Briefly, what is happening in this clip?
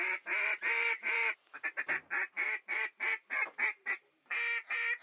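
Waterfowl calling.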